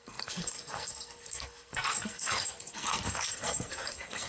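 An adult dog and a six-month-old puppy play-fighting: scuffling with short, irregular dog noises, busier from about two seconds in.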